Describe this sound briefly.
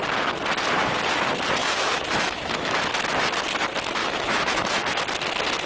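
Mountain bike ridden fast over a gravel track: tyre crunch and frequent knocks and rattles from the bike over bumps, mixed with wind buffeting the microphone.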